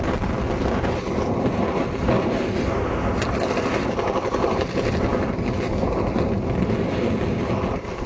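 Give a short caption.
Steady rush of airflow over a helmet-mounted camera's microphone while descending under an open parachute canopy.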